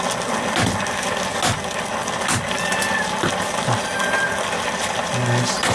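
Heavy knife chopping on a wooden block: five sharp chops, about one a second, with a pause of some two seconds before the last.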